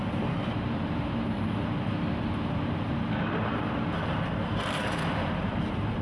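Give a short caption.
Adhesive packing tape pulled off the roll and pressed around a fabric-sleeved metal pole, over a steady factory hum.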